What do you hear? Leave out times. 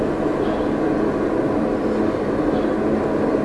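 Soda vending machine's refrigeration compressor and fan running: a steady mechanical hum made of several even tones over a low rumble.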